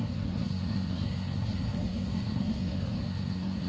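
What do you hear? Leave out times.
Electric motors and propellers of a multirotor drone humming steadily, heard close from its own onboard camera.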